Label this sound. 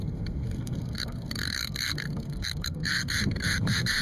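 fishing reel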